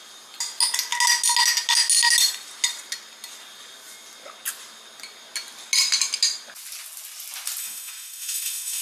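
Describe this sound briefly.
Ice and a glass straw clinking and ringing against a glass of iced coffee as it is stirred. There is a long burst of clinks.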